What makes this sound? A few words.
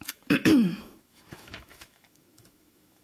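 voice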